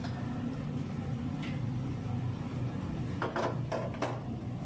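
Chopped vegetables tipped from a steel tray into a steel mixing bowl, with a few short metal clanks about three and a half to four seconds in, over a steady low machine hum.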